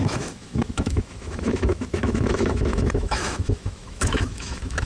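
Plastic filter housing of an under-sink reverse osmosis system being fitted and hand-screwed onto its filter head: irregular scraping and rubbing of plastic threads, with scattered small clicks and knocks.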